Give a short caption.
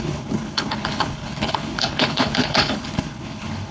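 Plastic clicks and clatter from a toy garbage truck and a toy trash can being handled.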